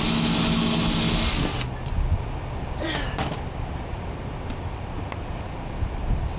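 A 19.2-volt cordless drill running at high speed, drilling a hole: it cuts out for a moment just after the start, runs again and stops about one and a half seconds in. Afterwards only faint handling noise and a couple of light clicks.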